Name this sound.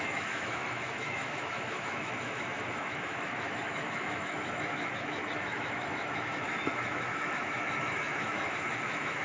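machinery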